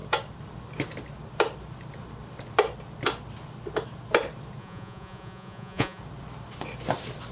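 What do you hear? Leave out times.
About ten sharp, irregular clicks and taps from a hand screwdriver working small brass screws into pallet-wood boards, over a steady low hum.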